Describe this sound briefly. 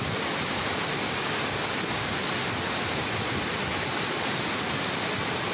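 Flash-flood torrent of muddy water rushing, a loud, steady rush that does not let up.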